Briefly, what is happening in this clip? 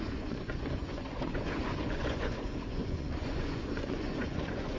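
Mountain bike descending a dirt singletrack at speed: a steady rush of wind buffeting the microphone over tyres rolling and the bike rattling on the rough trail, easing briefly a couple of times.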